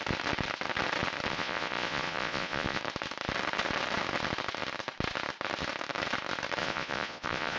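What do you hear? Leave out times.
A long string of firecrackers going off, a dense unbroken crackle of rapid pops that starts suddenly and keeps going without pause.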